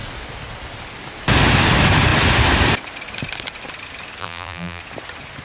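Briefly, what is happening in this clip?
Rain falling and dripping in woodland, a steady hiss with scattered drips.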